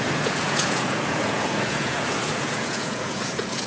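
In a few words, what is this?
ambience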